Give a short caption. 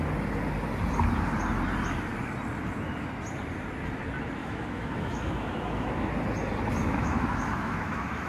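Road traffic: a steady rush of tyre and engine noise.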